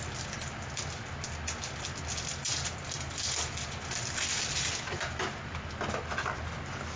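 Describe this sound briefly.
Scattered light clicks, taps and plastic rustles of rigid plastic card top loaders being handled and stacked on a table, over a steady low hum.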